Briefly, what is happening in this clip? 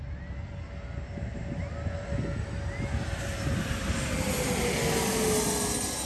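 Boeing 777-200ER's twin General Electric GE90 turbofans at takeoff thrust as the airliner lifts off and climbs out.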